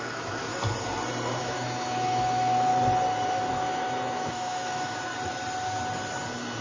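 Canister vacuum cleaner running steadily: a constant motor whine over a rushing of air, with a thin high whistle on top.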